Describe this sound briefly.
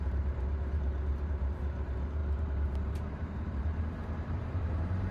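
Interior sound of a 2001 Orion V bus's Detroit Diesel Series 50 EGR engine and Allison B500R6 automatic transmission under way, with a heavy low rumble.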